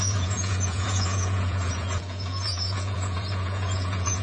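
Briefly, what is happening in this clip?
Heavy diesel earthmoving machinery running with a steady low drone.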